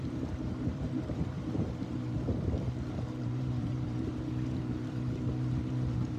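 Motorboat engine running at a steady speed, an even low drone with noise of water and wind around it.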